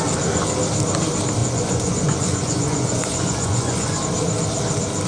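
Insects chirping: a faint, high, evenly pulsing trill, with a few soft clicks.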